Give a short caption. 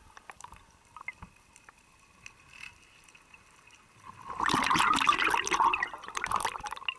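Scuba diver's regulator exhaling, heard underwater.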